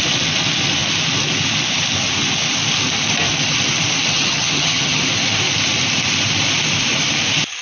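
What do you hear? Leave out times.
Chicken and vegetable skewers sizzling in an oiled cast-iron grill pan.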